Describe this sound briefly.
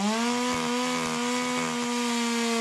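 Two-stroke chainsaw running at high revs while it cuts into a log, carving the wood. Its pitch drops and climbs back several times.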